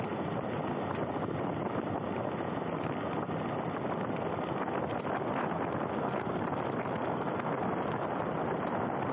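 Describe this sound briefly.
Air blower running.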